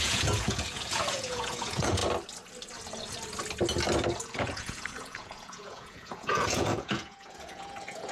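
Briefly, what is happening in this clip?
Irregular knocks and clatter of drain pipe fittings being handled, with water splashing and trickling into a bucket.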